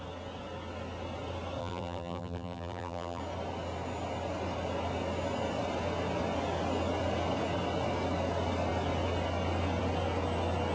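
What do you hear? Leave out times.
Small plane's engine droning steadily, heard inside the cabin during the descent to land.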